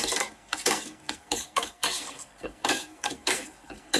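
A metal spoon stirring potato mash in a stainless steel pot, scraping and clinking against the pot's sides and bottom in quick, repeated strokes, about three a second.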